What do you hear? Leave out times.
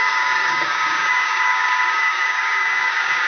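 Sieg SX2P mini mill spindle running with a 12 mm end mill, flat-bottoming a drilled bore.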